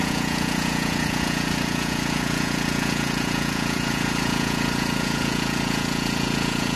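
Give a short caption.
Small generator engine running steadily, powering an electric eel-fishing rig.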